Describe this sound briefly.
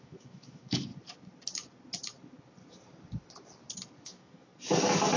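Water bubbling in the base of a KM Tri-Metal hookah as smoke is drawn through the hose.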